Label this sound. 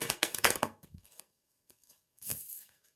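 playing cards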